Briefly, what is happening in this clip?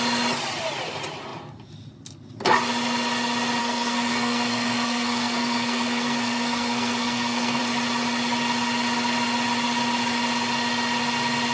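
Metal lathe running with a steady whine as its chuck spins an aluminium part.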